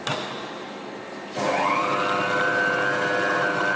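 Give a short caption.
QS-9J stainless-steel bowl chopper (0.65 kW motor) loaded with bean curd.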